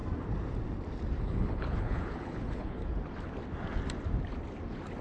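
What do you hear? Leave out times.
Wind buffeting the microphone: a loud, uneven low rumble that swells and dips, with a few faint clicks.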